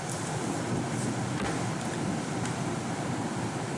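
Steady background hiss of room and microphone noise, with one sharp click about one and a half seconds in.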